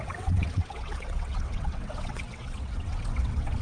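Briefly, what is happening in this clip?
Shallow spring-fed stream trickling over sand and pebbles in a steady wash, with a low rumble underneath and a few footsteps on wet gravel.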